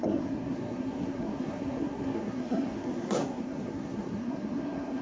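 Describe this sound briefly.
A stylus and hand tapping against an interactive whiteboard's touch screen: about six separate knocks at uneven intervals.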